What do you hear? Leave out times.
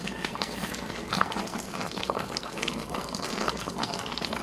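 Sweet chili and oyster sauce bubbling at a steady boil around shrimp in an electric skillet, with fine crackles throughout.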